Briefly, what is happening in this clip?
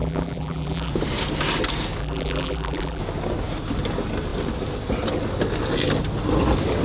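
A 4x4's engine running at low speed, heard from inside the cab, with scattered knocks and rattles from the body and suspension as it crawls over a rough, rocky trail.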